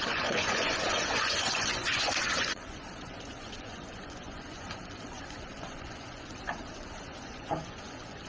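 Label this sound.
water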